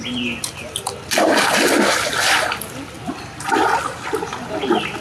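Pool water splashing as young macaques jump and wade in: one loud splash about a second in lasting about a second, and a shorter splash a little after the middle. A few brief high squeaks come before the splashing.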